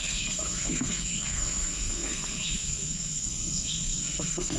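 Birds chirping now and then over a steady high-pitched whine, with faint rustling.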